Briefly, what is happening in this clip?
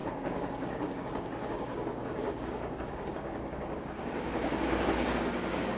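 Steady mechanical drone of a boat's machinery heard inside the cabin, with a low hum and scattered light rattles and knocks.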